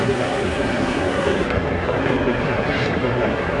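Electric fan blowing steadily: an even rush of air with a low hum. A brighter hiss lies over it for the first second and a half.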